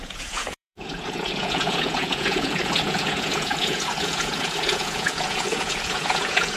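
Water trickling steadily into a small spring-fed pool among limestone rocks, starting about half a second in.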